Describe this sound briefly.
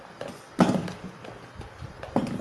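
Small potatoes tipped from a plastic container into a pot, knocking and tumbling in a few separate bumps.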